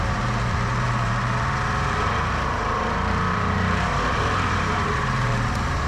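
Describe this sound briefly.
A heavy engine running steadily.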